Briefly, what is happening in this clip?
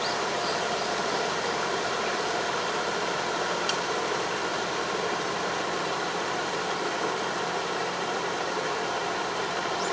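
Farm tractor's diesel engine running steadily while it pulls a Kobashi 3 m puddling harrow through a flooded rice paddy. Short runs of high chirps come in several times over the engine.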